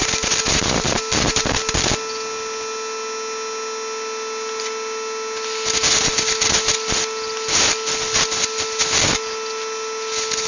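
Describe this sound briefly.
Carbon arc air gouging through the weld holding a worn stub shaft in a steel roller end.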